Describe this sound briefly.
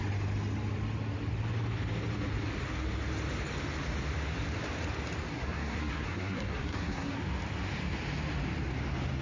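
City street traffic noise.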